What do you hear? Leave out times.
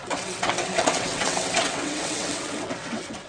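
Kyocera 5551ci multifunction copier's automatic document feeder drawing a sheet through and scanning it.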